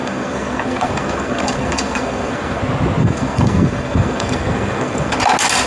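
Hard plastic parts of a manual vegetable chipser set being handled: scattered clicks and knocks as blade inserts are lifted out of a clear plastic container, with a louder brief clatter about five seconds in. A steady low hum sits underneath.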